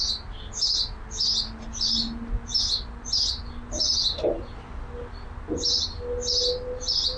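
A bird repeating one short, high chirp about twice a second, with a pause of about a second midway before it carries on.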